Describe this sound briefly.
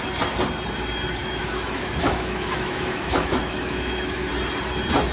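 PE liner inserting-cutting-sewing machine for PP woven sacks running in production.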